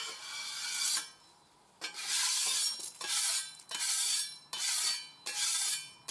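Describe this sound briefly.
A metal scraper rasping across a steel hot plate in repeated strokes, scraping off the burnt-on remains after cooking.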